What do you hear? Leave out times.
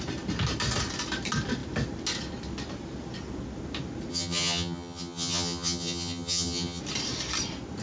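Clothes hangers clicking and clinking against each other and the closet rod as hanging clothes are pushed aside and pulled out, in irregular, fairly quiet knocks.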